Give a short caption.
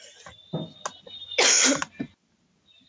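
Someone coughing over a video-call microphone.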